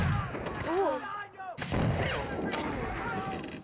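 Flintlock musket gunfire from a film soundtrack. There are two loud, heavy reports, one at the start and one a little under two seconds in, with a fainter shot later and voices between them.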